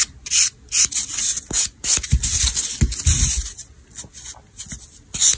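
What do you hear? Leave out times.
Diamond nail buffer rubbed back and forth over a thumbnail, its 220-grit side smoothing the nail after the hard gel has been filed off.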